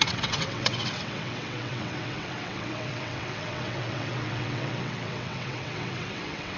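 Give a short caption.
Handling noise from a phone being repositioned by hand: scattered clicks and knocks.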